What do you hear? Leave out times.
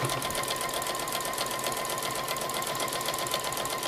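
Electric sewing machine stitching a patchwork seam at a steady speed without pause, its motor giving a steady whine under the rapid needle strokes.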